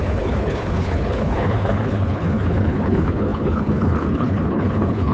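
Steady, loud traffic noise of a tram and a police van passing.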